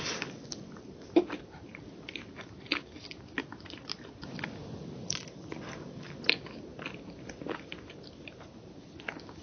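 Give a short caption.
Close-miked eating sounds of a ladyfinger tiramisu: biting and chewing, heard as a steady run of small sharp clicks and crackles. A wooden fork cuts into the cake at times.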